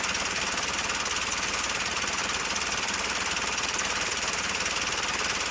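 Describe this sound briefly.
A tractor engine running steadily.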